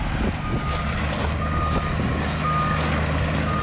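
Heavy-equipment backup alarm beeping about once a second, one steady high tone, over the low, steady running of the machine's engine, with a few clanks.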